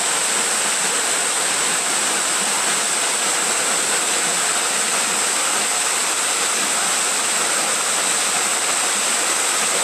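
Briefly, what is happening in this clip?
Small waterfall spilling over a rock ledge into a pool: a steady rush of falling and splashing water.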